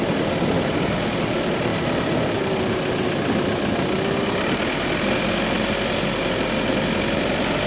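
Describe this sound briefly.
A 4x4 driving slowly along a narrow, bumpy lane: steady engine and tyre noise, with a whine that drifts up and down in pitch.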